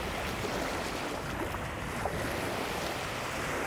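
Small waves of Lake Michigan breaking and washing up onto a sandy beach: a steady rush of surf.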